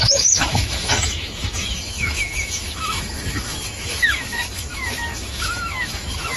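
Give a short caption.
African wild dogs giving faint, high-pitched twittering calls: short rising and falling squeaks repeated throughout.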